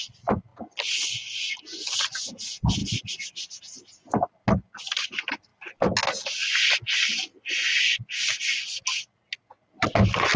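Steam iron sliding back and forth over paper: a quick run of short scraping rubs, with a few dull knocks as the iron and paper are handled, the heaviest of them about nine and a half seconds in.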